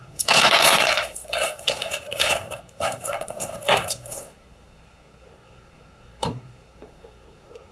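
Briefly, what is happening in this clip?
Sharp clicks of small magnetic balls snapping against each other.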